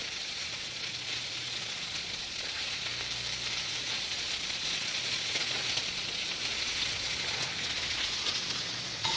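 Potatoes, green and red bell peppers and scallions sizzling steadily as they fry in a skillet over medium-high heat.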